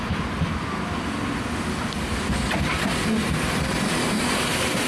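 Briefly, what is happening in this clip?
Freight train of covered steel-coil wagons rolling past, a steady rumble with a low hum. After a sudden cut, a Transport for Wales Class 197 diesel unit runs into the platform, its wheels clacking over the rail joints and points.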